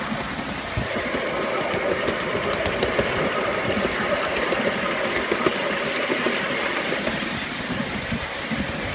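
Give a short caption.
A 5-inch gauge miniature passenger train running along its track, heard from aboard a coach: a steady rumble and rattle of the wheels on the rails, with light clicking and a faint steady whine over it.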